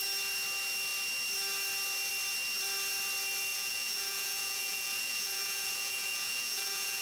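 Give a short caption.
Mini CNC router milling carbon-steel sheet with an end mill.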